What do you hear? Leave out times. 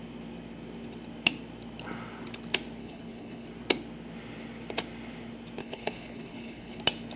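Plastic push buttons of a rebuilt six-button Fedders Weather Wheel air-conditioner selector switch being pressed by hand.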